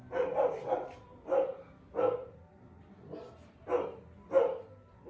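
A dog barking repeatedly, about nine short barks at uneven intervals of roughly half a second to a second.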